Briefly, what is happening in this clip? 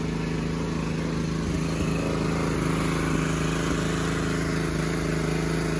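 Gasoline engine of a portable circular sawmill running steadily at a constant speed, a continuous even hum.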